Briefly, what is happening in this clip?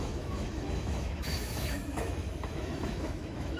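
Freight train hopper cars rolling past: a steady low rumble of steel wheels on rail with clicks over the rail joints, and a few brief wheel squeals.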